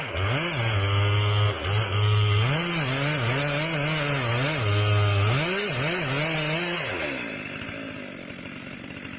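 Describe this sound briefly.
Two-stroke chainsaw cutting into a large tree trunk at full throttle, its pitch dipping and recovering as the chain loads up in the cut.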